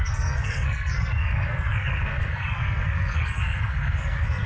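Outdoor ambience: scattered faint bird chirps over a steady low rumble and an even hiss.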